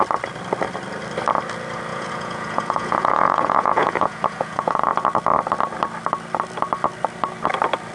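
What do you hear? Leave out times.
Irregular sharp clicks, scrapes and short rushes of noise close to the microphone, over a faint steady off-road vehicle engine idle.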